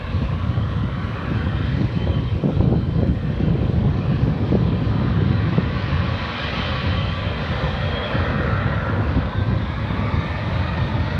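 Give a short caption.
Boeing 777 freighter's twin GE90 turbofan engines at taxi power.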